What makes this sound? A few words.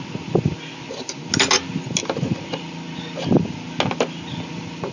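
miter saw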